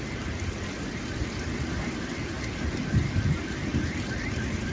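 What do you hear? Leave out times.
Steady rushing noise of rain as a thunderstorm comes in.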